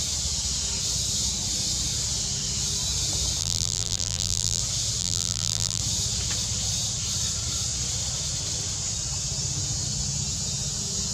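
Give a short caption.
Steady high-pitched insect chorus over a low rumble.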